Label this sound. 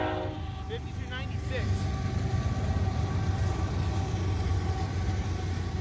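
freight train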